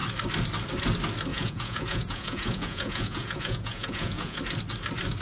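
Automatic through-hole component insertion machine running, pressing electrolytic capacitors into circuit boards with rapid, even clicking and clattering over a low mechanical hum.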